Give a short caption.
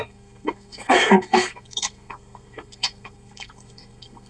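A person chewing a mouthful of boiled pork wrap close to the microphone: scattered small wet mouth clicks and smacks.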